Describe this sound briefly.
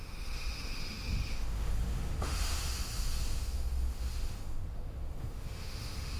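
A person breathing slowly and heavily.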